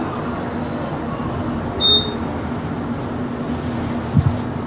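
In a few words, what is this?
whistle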